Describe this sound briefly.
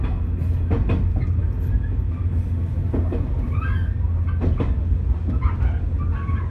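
Shinano Railway 115 series electric train running, heard from the cab.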